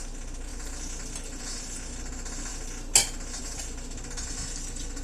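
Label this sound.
spoon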